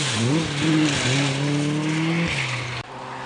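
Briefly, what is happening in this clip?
Rally cars at full throttle on a gravel stage, engines revving up and dropping back through gear changes and lifts, over the hiss of tyres and thrown gravel. Two separate car passes.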